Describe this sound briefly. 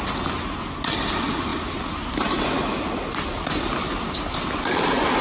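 Tennis rally on an indoor hard court.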